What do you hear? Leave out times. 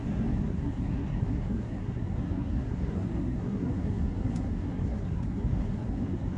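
Steady road noise heard inside a moving car at highway speed: engine and tyres running on a wet road.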